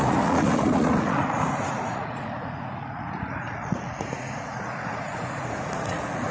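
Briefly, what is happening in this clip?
Road traffic passing close by.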